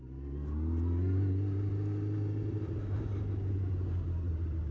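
1998 Honda CBR600F's inline-four engine pulling away, its pitch rising over about the first second and a half, then running steady.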